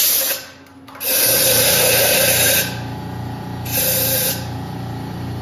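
Compressed-air blow gun blasting the freshly drilled steel part in the mill vise to clear chips and coolant, in three hisses, the last one short. A low pulsing hum comes in about one and a half seconds in.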